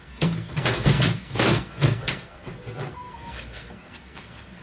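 A sticky drawer scraping and rattling in several harsh bursts over about two seconds.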